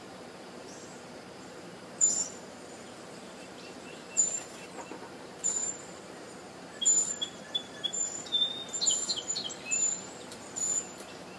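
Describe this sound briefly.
Songbird calls outdoors.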